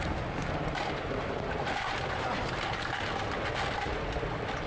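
Loose metal screws clinking and rattling as a hand rummages for a long screw, in irregular sharp clinks.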